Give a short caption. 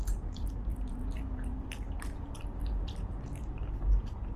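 Shiba Inu chewing a squid-shred meat roll treat close to the microphone: irregular crisp crunches and clicks of teeth on the treat throughout, over a low background rumble.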